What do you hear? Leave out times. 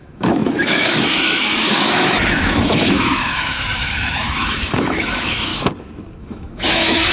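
Scale R/C monster truck's electric motors whining up and down in pitch as the throttle is worked through a freestyle run. Several sharp knocks as the truck lands off the ramps and tumbles, with short lulls when it comes off the throttle.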